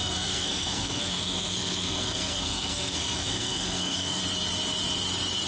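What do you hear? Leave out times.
24-inch woodworking band saw running.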